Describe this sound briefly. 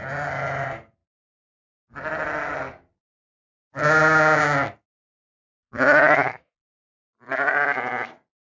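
Sheep bleating.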